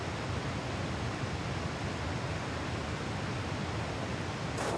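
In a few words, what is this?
waterfall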